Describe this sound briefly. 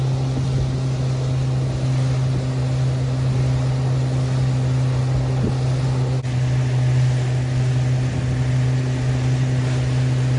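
A boat engine running steadily: one low, unchanging drone with overtones, over a hiss of wind and water.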